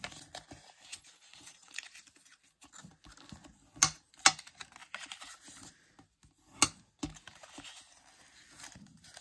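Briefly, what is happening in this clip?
Cardstock being folded and creased by hand with a bone folder: paper rustling and scraping, with a few sharp taps along the way.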